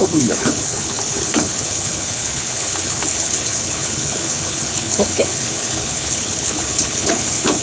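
Tomato sauce in olive oil bubbling and sizzling in a frying pan while it is reduced, a wooden spatula stirring it through, with a couple of sharp taps.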